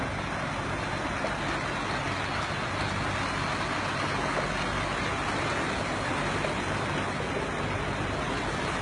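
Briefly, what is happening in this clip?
Heavy rain pouring down on a city street.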